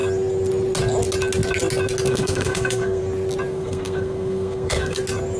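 A dog's claws tapping on a tablet's glass screen as it paws at a game: sharp clicks, a quick flurry about a second in and a few more near the end, over a steady hum.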